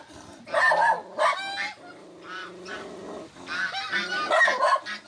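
Domestic geese honking in repeated bursts of loud calls.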